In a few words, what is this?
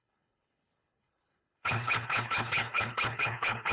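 airsoft gun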